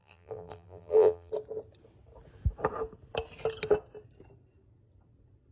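Metal spoon clinking and scraping against a glass jar while scooping out stiff sea moss gel: a string of clinks with the glass ringing, which stops about four seconds in.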